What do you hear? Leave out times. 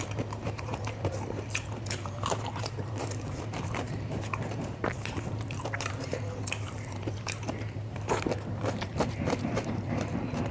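Close-up chewing of fried rice and crunching of onion crackers (kerupuk bawang), with many short crisp crunches.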